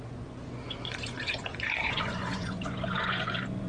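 Coffee and then creamer poured from bottles into a glass of ice, in two short pours with a light splash and trickle.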